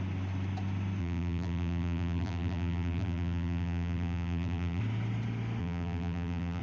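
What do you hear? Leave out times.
Case IH JX75C tractor's diesel engine revved up and held at high, steady revs while pulling a stuck truck out of the mud on a tow strap.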